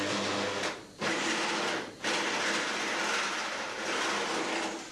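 Electric drill driving a hole saw through the car's sheet-steel floor pan, running steadily under load. It stops briefly about a second in and again about two seconds in, then cuts out near the end as the hole goes through.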